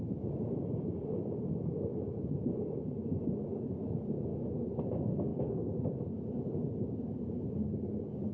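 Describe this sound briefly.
Loud, steady low rumble of a passenger train running, heard from inside the coach at the window.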